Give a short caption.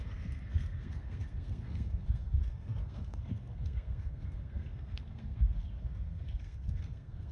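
Hoofbeats of a ridden horse moving over a sand arena: a steady run of soft strikes over a low rumble.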